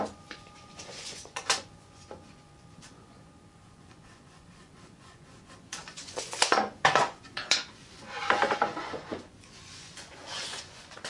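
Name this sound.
miter saw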